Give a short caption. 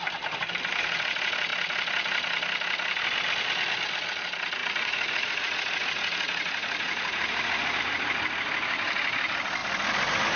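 Ford 9600 tractor's Ford 6H26 six-cylinder diesel engine running steadily.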